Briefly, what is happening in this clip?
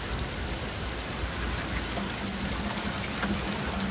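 Heavy downpour: a steady, even hiss of rain falling, with scattered close drops ticking. A faint steady low hum runs underneath.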